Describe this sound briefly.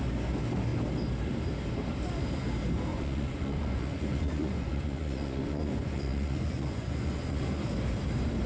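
Onboard sound of a diesel VLT railcar under way: a steady low rumble of engine and wheels on rail, with a few sharp clicks from the track.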